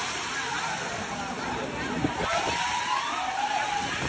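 Wave-pool water sloshing and splashing against people sitting in the shallows, over a crowd's voices, with a long gliding shout in the last second and a half.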